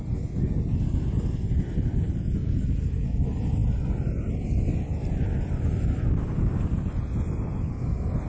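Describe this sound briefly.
Gusty wind buffeting the microphone in a steady low rumble, over small waves washing against shoreline rocks.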